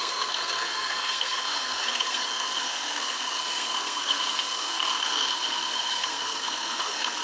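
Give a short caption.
Vintage 1930s model steam turbine running steadily on steam at about 55 psi: a continuous hiss with steady high-pitched whining tones over it.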